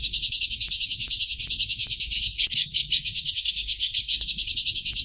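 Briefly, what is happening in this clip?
Cucak jenggot (grey-cheeked bulbul) singing a high, very rapid chattering trill that runs on almost without stopping, with a few short breaks.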